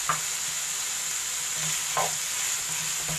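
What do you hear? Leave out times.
Minced meat and onions sizzling steadily in a frying pan, with a handful of sharp knocks and clicks against the pan as grated carrot is stirred in.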